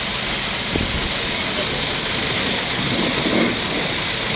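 Heavy diesel machinery running steadily as an old crawler piling rig is loaded onto a low-loader trailer, with a single knock about a second in.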